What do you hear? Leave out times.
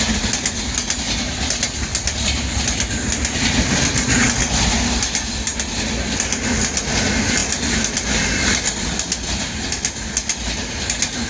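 Indian Railways LHB passenger coaches rolling past, their wheels clattering over the rail joints in a steady, rapid clickety-clack.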